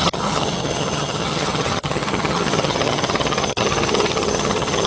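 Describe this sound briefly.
Helicopter flying close by, its rotor and engine noise carrying a steady high whine.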